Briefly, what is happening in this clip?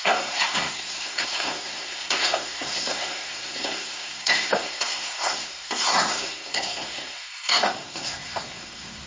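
Fried jackfruit and potato pieces sizzling in masala in a metal kadhai, with a steady frying hiss.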